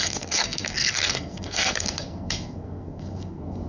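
Foil wrapper of a Magic: The Gathering booster pack crinkling and tearing as it is pulled open by hand, in quick rustling bursts that stop about two and a half seconds in.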